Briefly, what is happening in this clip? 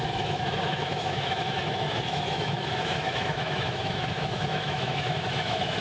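Air-blown waste-oil burner firing into a steel drum furnace.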